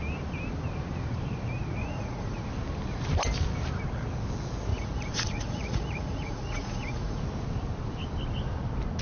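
A driver strikes a golf ball off the tee: one sharp crack about three and a half seconds in. Birds chirp throughout.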